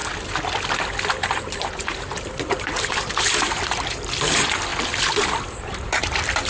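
Water splashing and sloshing in a shallow muddy canal, with many small sharp clicks and ticks and two louder splashy surges about three and a half and four and a half seconds in.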